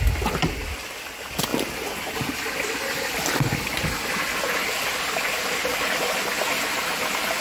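Water trickling steadily out through a partly clogged corrugated metal culvert, a constant splashing hiss that grows slightly louder later on, with a few sharp clicks about a half, one and a half and three and a half seconds in.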